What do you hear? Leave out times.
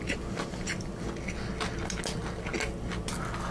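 Close-miked eating of McDonald's chicken nuggets and French fries: many short, crisp crunches of biting and chewing, with a few louder bites.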